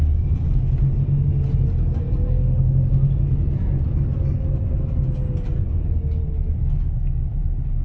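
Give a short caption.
Go Ahead Ireland bus heard from inside the passenger cabin while it drives: a steady low engine and drivetrain drone with road noise and frequent small clicks.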